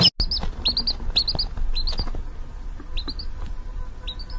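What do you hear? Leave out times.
Baby chicks peeping.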